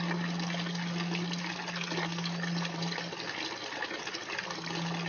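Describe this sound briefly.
Water splashing steadily from a fountain spout into a stone trough.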